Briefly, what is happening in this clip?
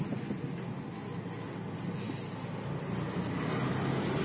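Riding in an auto-rickshaw in city traffic.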